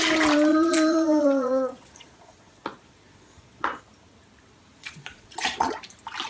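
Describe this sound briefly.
Bath water splashing and dripping as a toddler scoops and pours with a plastic cup in a kitchen sink: scattered short splashes.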